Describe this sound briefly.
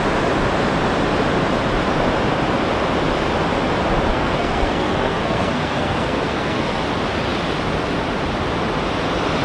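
Steady rushing wash of ocean surf breaking over rocks and along a sandy beach, mixed with wind.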